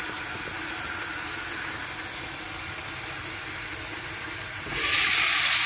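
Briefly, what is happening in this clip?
Peppers, zucchini and cherry tomatoes frying in a pan on a gas hob: a steady, quieter sizzle under the glass lid.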